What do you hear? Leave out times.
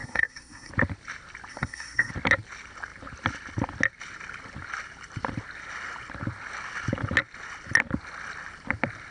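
Feet wading through a shallow, pebbly stream: water splashing and sloshing in irregular steps, with sharp clicks and knocks scattered through.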